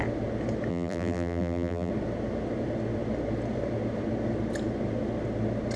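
Steady low mechanical hum of room noise, with a few faint clicks.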